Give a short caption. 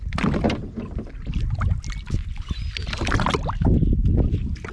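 Sea water splashing and sloshing at the side of a boat as a hooked fish is drawn up to the surface.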